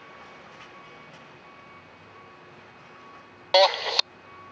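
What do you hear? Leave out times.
A Brandt road-rail truck's engine and the steel wheels of the gondola it is moving, rolling along yard track with scattered clicks over the rail joints.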